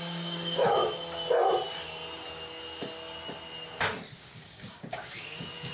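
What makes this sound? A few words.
dog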